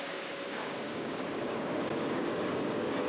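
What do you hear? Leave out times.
Footwear factory floor noise.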